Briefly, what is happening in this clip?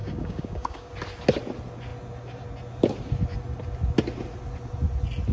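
Tennis rally.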